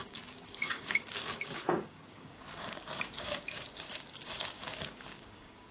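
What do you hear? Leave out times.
Clementine halves twisted by hand on a plastic citrus reamer: wet squeezing and crackling in spells as the juice is pressed out and drips into the container, with a few sharp knocks.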